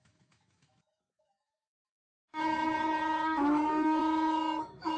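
Loud, drawn-out braying call of a wild ass starting suddenly about two seconds in: one long held note that breaks into shorter choppy calls near the end. Before it, only faint scattered clicks and then a second or so of silence.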